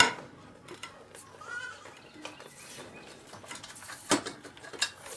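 A dairy goat bleats, the call ending just after the start, and gives a shorter call about one and a half seconds in. Sharp knocks and clicks sound among the calls while she is hand-milked on the stand.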